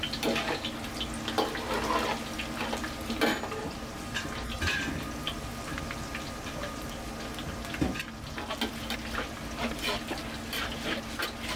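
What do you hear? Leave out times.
Oil frying in a pan, a hiss full of scattered sharp pops and crackles.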